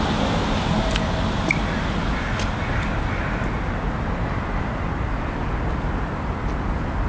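Steady outdoor ambience, a low even rumble like distant traffic, with a few faint clicks in the first few seconds.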